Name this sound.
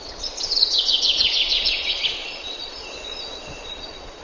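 servo motor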